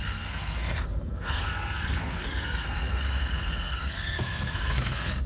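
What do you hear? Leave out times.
Electric motor and geared drivetrain of a 1/10-scale Losi Night Crawler SE rock crawler whining under load as it climbs, the pitch wavering with the throttle.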